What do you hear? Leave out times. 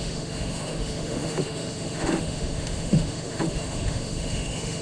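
Water lapping and trickling against a small wooden boat's hull under a steady low hum, with a few short gliding sounds.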